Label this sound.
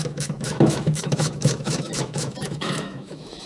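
ratchet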